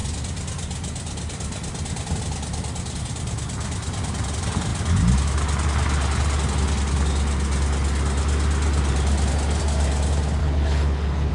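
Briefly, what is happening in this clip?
Heavy machinery engine running steadily with a low hum.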